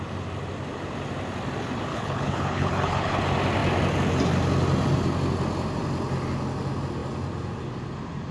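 A motor vehicle going by on the street: a low, steady engine hum under a rushing road noise that swells to a peak about three and a half to four and a half seconds in and then eases off.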